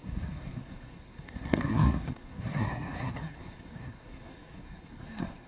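Shallow stream water splashing and sloshing as hands work in it. It comes in irregular bouts and is loudest about one and a half seconds in.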